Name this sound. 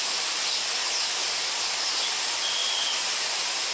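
bird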